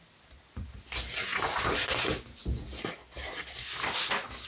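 Sheets of paper being handled and shuffled: an irregular run of soft rustles and light clicks, starting about a second in.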